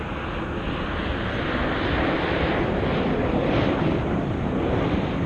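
Engines of a formation of aerobatic airplanes flying overhead: a broad rushing noise that grows steadily louder as they come nearer.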